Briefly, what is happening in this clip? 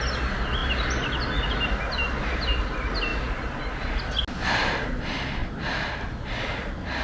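Outdoor ambience with wind rumble on the microphone and birds chirping.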